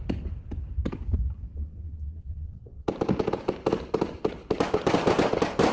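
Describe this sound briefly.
Riakeo Night Stalker compound firework cake (199 shots, 20, 25 and 30 mm) firing.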